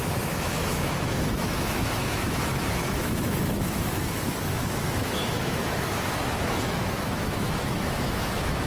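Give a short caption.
Steady road and traffic noise heard from a moving motorcycle in city traffic.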